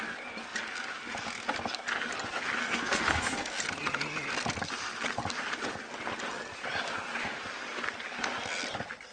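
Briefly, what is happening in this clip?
Cannondale Habit Neo 4 electric mountain bike riding a bumpy dirt trail: tyres rumbling over dirt and rock with the bike clattering and knocking over bumps.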